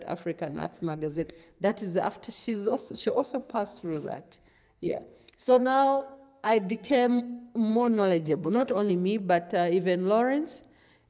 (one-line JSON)
{"title": "Wayi Wayi Gallery & Studio, Livingstone, Zambia - Agness Buya Yombwe describes “Musa Ceremony”...", "date": "2012-11-13 20:55:00", "description": "… a bit later inside Wayi Wayi Gallery, Agness describes “Mbusa Ceremony”, an arranged re-staging of Agness’ and Laurence Bemba wedding (ubwinga), at once performance and research. The event initiated the artist-couple as well as many invited guests into the secret teachings of Mbusa, it married traditional women’s craft to the realm of contemporary arts and opened new channels of communication between indigenous culture, Art, ritual, performance, teaching, and life.\nShe then goes on to talk about how indigenous culture inspires her as a contemporary artist, and refers to a recording from Binga, I had played to her earlier which left a picture in her head… (it’s the recording with Luyando and Janet at BaTonga Museum about women’s initation among the Tonga people; you can find it here on the map...)", "latitude": "-17.84", "longitude": "25.86", "altitude": "955", "timezone": "Africa/Lusaka"}